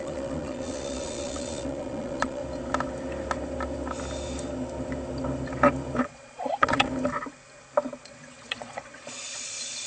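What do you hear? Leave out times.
Underwater recording: a steady low hum.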